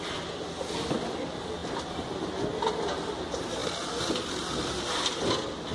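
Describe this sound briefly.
Semi-automatic carton taping machine running, a steady mechanical noise with frequent short clicks and knocks, with indistinct voices behind it.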